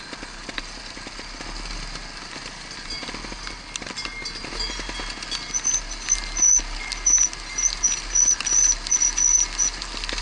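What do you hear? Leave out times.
Trial motorcycle ridden down a rough, stony mountain track, heard from a helmet camera: a low engine note with knocks and rattles from the bike over the rocks.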